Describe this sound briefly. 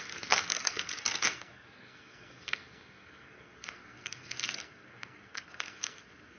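Thin clear plastic bag crinkling in irregular bursts as cats paw at it and pounce on it, with short quiet spells between bouts.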